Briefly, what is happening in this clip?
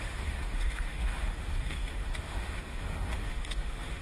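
Paddle blades dipping and splashing as a tandem kayak is paddled, with water sloshing against the hull over a steady low wind rumble on the microphone.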